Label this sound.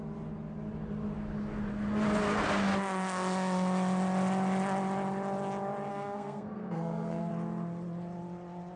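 race car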